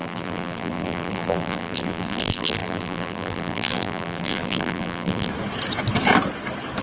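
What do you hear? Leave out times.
Handling noise at a repair bench: a radio circuit board, soldering iron and desoldering pump picked up and set down, making scattered clicks and light knocks.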